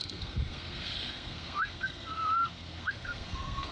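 A person whistling a few short notes: two quick rising slides, a wavering held note between them and a steady note near the end. Light clicks of hand tools come at the start and near the end.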